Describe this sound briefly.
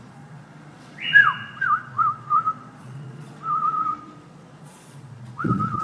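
White-eared (Hasawi) bulbul singing.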